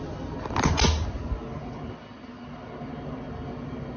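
Two sharp plastic clicks in quick succession about a second in, from a makeup product's cap or case being handled; otherwise faint room tone.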